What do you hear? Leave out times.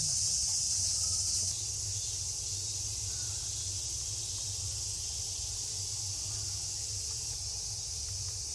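Summer cicadas chorusing.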